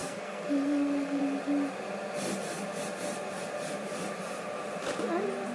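Baby hamster nibbling on a fingertip it takes for a chewing stick, making quick, rhythmic scratchy gnawing strokes, about six a second, in two short runs near the start and about two and a half seconds in. A person hums softly a couple of times.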